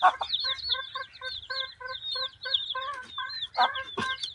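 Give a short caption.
Chickens peeping and clucking: a fast, steady run of short high peeps.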